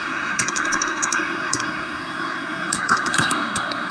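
Typing on a computer keyboard: scattered key clicks, with a quick run of light taps early in the first second and a few louder strokes around three seconds in and again near the end.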